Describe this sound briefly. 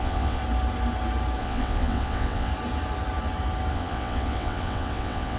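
Steady machine noise: an even, fan-like hiss over a low hum, with a couple of faint steady tones, unchanging throughout.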